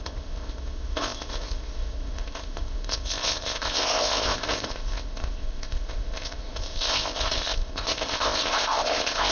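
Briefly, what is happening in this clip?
Foil trading-card pack wrappers crinkling and being torn open, with the cards inside slid and flipped through by hand.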